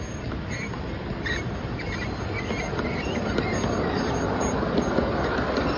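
Large-scale model freight cars rolling along the track, a steady rolling rumble that grows a little louder from about two and a half seconds in.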